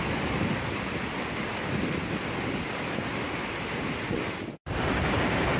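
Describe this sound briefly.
Steady rush of a mountain waterfall and stream, a full even hiss.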